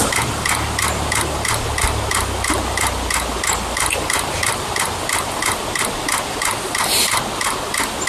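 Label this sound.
camera shutter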